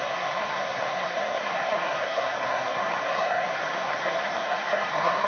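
Electric heat gun running steadily, blowing hot air at a small carburetor body: an even rushing blow with a faint steady hum underneath.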